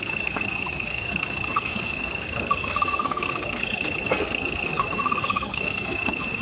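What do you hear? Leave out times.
Outdoor insect chorus.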